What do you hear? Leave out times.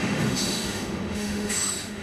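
Wisconsin Southern freight train passing at speed.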